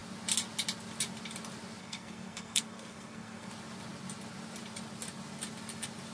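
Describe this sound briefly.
Ratchet wrench clicking as engine bolts are loosened.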